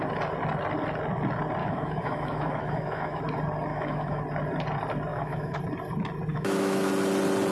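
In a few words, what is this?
paramotor engine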